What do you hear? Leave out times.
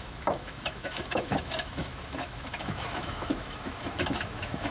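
Irregular clicks and knocks of a finned metal car-audio amplifier and its mounting cradle against dashboard plastic and wiring as it is worked into place behind the glove box.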